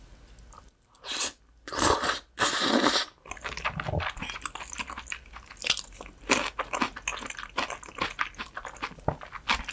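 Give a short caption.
Close-miked eating of raw whitebait (silchi) sashimi in chogochujang.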